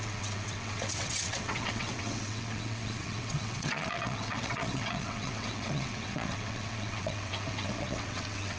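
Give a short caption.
JCB 3DX backhoe loader's diesel engine running steadily while its backhoe bucket digs into rocky soil.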